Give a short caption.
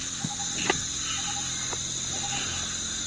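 Steady high-pitched insect chorus.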